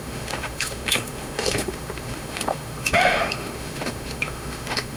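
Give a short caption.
Soft, close-miked chewing and mouth clicks of someone eating bulgogi over rice.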